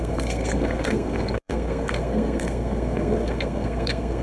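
A mouthful of poutine (fries, cheese curds, gravy and spicy chicken pieces) being chewed close to the microphone: faint, scattered wet mouth clicks and smacks.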